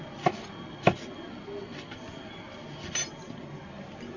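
A large cleaver-style knife slicing through tomatoes and knocking on a wooden cutting board. There are two sharp knocks about half a second apart, and a softer one about two seconds later.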